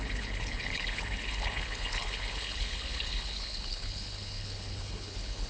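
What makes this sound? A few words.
water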